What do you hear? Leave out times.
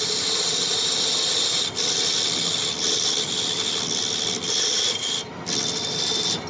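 Wood turning on a lathe: a chisel cutting and scraping the spinning wood, a steady hissing shave broken by a few abrupt short gaps.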